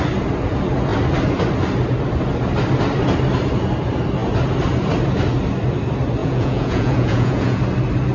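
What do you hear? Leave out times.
New York City subway train running into the station along the platform. Wheels clack over the rail joints.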